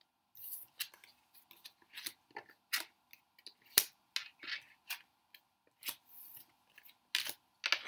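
Tarot de Marseille cards being turned face up one by one and laid on a wooden table: irregular crisp clicks, taps and short papery flicks and slides.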